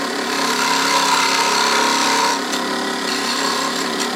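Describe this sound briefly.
Bench scroll saw running, its reciprocating blade cutting the contour of a melamine-faced particleboard panel. The steady machine hum is overlaid by a louder rasping cut that swells and eases several times as the board is fed and turned.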